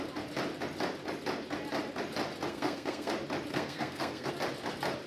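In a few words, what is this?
horse hooves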